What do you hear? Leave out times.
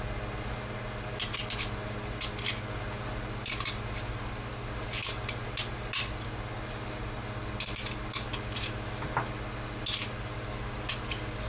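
9mm cartridges being pushed one at a time into a pistol magazine through a Makershot speedloader.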